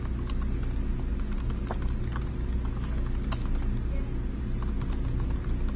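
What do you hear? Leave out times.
Typing on a computer keyboard: a quick, irregular run of key clicks over a steady low hum.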